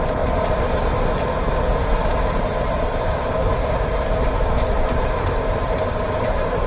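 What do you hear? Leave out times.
Car driving along a road: a steady low rumble of tyres and engine with a constant hum, and faint scattered ticks on top.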